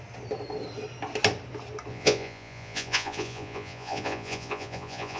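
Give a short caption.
Multimeter probe tips tapping and scraping on the solder joints of a circuit board while resistors are measured: a run of light, irregular clicks over a low steady hum.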